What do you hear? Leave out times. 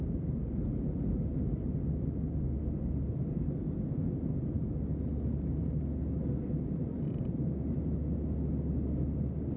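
Jet airliner cabin noise during the climb after takeoff: the steady, low, even rumble of the engines and airflow over the fuselage, with a constant deep hum underneath.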